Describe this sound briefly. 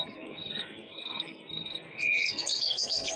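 Wild birds calling.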